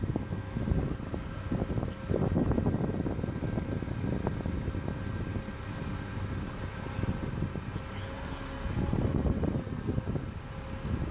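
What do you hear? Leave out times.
Mobile crane's diesel engine and hydraulics running steadily with a constant whine as a 55-tonne wind turbine nacelle is hoisted, with wind buffeting the microphone in gusts.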